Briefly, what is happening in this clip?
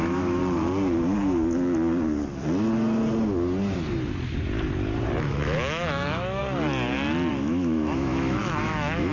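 Motocross dirt bike engine heard from on board, revving hard and easing off again and again, its pitch rising and falling as the rider works the throttle around the track.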